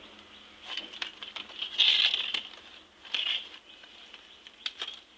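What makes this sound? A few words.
coconut leaves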